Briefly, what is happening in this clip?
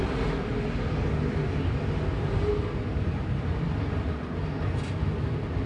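A field of IMCA Modified dirt-track race cars running at racing speed, their V8 engines blending into one steady sound.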